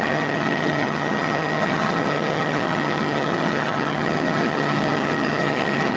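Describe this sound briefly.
Tour helicopter's turbine engine and rotor running, a steady high whine over loud rushing noise.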